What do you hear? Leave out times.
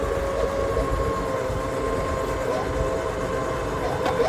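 Powered hoist whining steadily as it lifts a heavy beef carcass on a spreader bar.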